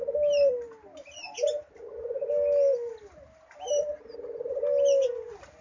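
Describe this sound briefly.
Doves at the nest while a Barbary dove crop-feeds a spotted dove chick.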